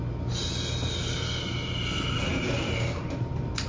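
A man's long, hissing breath out through the mouth, starting about half a second in and lasting nearly three seconds, then a short click near the end.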